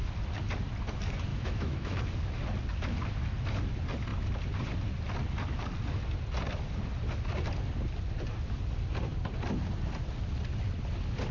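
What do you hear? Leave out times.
Steady wind buffeting on the microphone of a GoPro mounted on a foiling A-Class catamaran under sail, a heavy low rumble, over the hiss of water spray off the boat.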